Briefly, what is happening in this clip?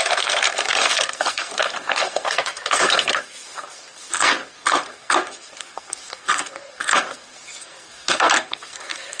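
Kitchen knife chopping walnuts on a plastic cutting board.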